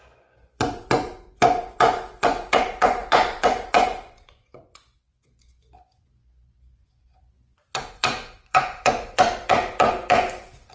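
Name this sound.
hammer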